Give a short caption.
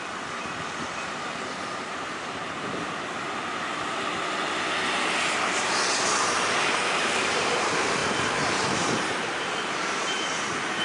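Alstom Citadis 305 light-rail tram approaching and rolling past on street track.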